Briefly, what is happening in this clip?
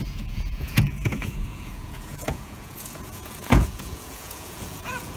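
Clicks and rattles inside a pickup truck's cab over a steady low rumble.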